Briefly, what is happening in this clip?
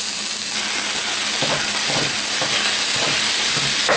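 Ground meat sizzling loudly in a hot cast-iron skillet, the sizzle starting suddenly as the meat goes into the pan and holding steady while it browns.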